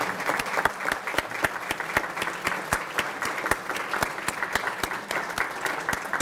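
Seated and standing audience in a large hall applauding steadily: many hands clapping together, with sharper individual claps standing out.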